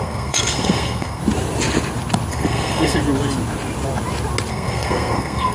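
Three sharp knocks of a softball striking a bat or glove during infield practice, about half a second, two and a half seconds and four and a half seconds in; the first is much the loudest.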